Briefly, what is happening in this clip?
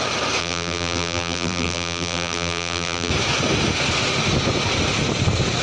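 Steady, unbroken noise of an asphalt mixing plant and diesel machinery running, a dense even rumble with faint steady whines above it.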